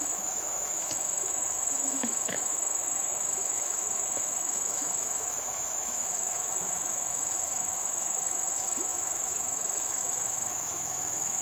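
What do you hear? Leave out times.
Insects chirring in one continuous high-pitched trill.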